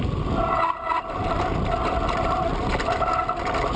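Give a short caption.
Mountain bike riding on a loose gravel and stone track: tyres crunching and rumbling, with the bike rattling and wind on the helmet or bike camera's microphone.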